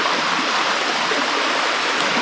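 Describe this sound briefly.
Steady rush of a flowing stream.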